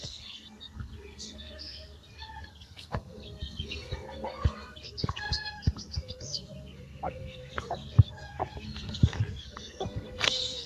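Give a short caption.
Domestic chickens clucking on and off, short calls one after another.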